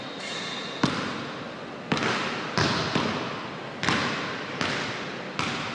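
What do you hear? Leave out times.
Basketballs bouncing on a hardwood gym floor.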